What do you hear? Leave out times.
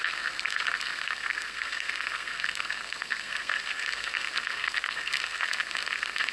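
Lesser grain borers (Rhyzopertha dominica) feeding inside barley grains, picked up by a high-sensitivity sensor: a dense, irregular crackle of fine sharp ticks, with a few louder ones, like the patter of rain on a tarmac road.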